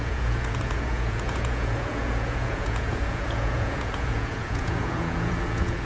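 Computer keyboard keys typed in a few short bursts of light clicks, over a steady low hum.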